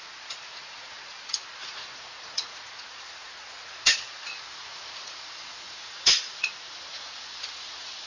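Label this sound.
sewer camera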